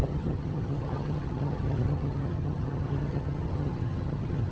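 A small passenger ferry's engine running steadily as a low drone, with wind buffeting the microphone on the open deck.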